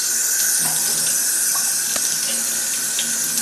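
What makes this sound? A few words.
water tap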